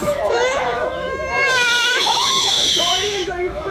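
A drowsy four-month-old baby fussing and crying in short wavering cries, with a louder, harsher cry from about two seconds in.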